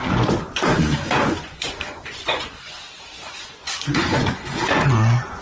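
Wooden knocks and clunks as a convertible wooden bench is folded over and its hinged frame parts swing and bump into place. There are four or so separate sharp knocks spread across the few seconds.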